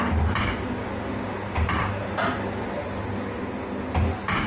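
Wooden spoon knocking and scraping against a stainless steel pan while stirring food, a handful of short clatters spread out with pauses between them.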